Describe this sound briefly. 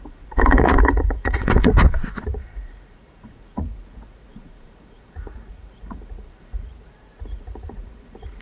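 Handling noise on a plastic sit-on-top kayak as a freshly caught fish is lifted and unhooked: irregular knocks and rustles.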